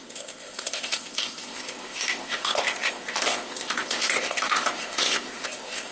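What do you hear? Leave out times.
Raccoon kits eating dry kibble from stainless steel bowls: a dense, uneven run of small crisp crunches and clicks as they chew and paw the pellets against the metal. A steady low hum runs beneath.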